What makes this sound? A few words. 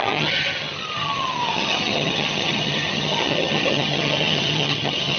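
electric drill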